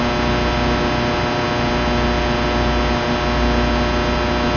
Backrooms Ambience
Featured in the game 'Noclip VR'!! Thank you so so much, Reality Games Online!
This is heavily inspired by the urban myth and/or creepypasta called The Backrooms, which have a very distinct atmosphere to them. This is my interpretation. However, this isn't exclusively for backrooms-related stuff! So by all means, if you're simply in need of some interior ambience of any sort, that's also why I made this for you.
No advanced processing was used to achieve this sound. I recorded an electrical box in my garage for the buzzing. For the 2nd layer, I turned on some fans in my room, and made a long mono recording of the white-noise. I then split the recording in half, and used each half for the left and right channel, giving it a stereo sound. I then spent an hour leveling all of it because I'm a perfectionist. Yay.
Hardware & Software Used:
-Audacity
-Zoom H4n Pro (Buzzing)
-Rode NT1 (Fan-noise)
(As long as you don't blatantly steal credit, of course.)
room, electricity, workplace, inside, creepypasta, ambience, fluorescent